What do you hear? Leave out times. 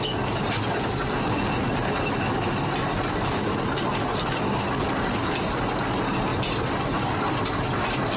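Steam traction engine on the move, running with a steady mechanical clatter.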